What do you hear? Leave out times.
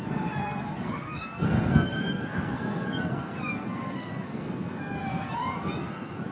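An emergency-vehicle siren wailing.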